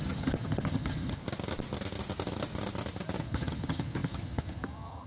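Kerala temple fireworks (vedikettu): four or five sharp bangs in the first two seconds, then a steady crackle of bursting aerial shells that dies away near the end.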